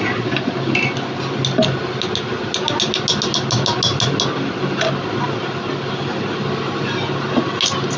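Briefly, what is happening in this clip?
Light clicks and taps of a small metal spoon against a miniature steel pot, bowl and boiled quail eggs.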